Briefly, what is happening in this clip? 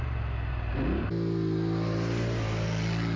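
Polaris Scrambler XP 1000 ATV's twin-cylinder engine revving under load, held at a steady high pitch.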